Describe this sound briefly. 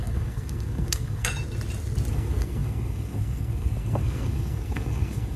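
Egg-soaked bread shallow-frying in hot oil in a pan, sizzling steadily.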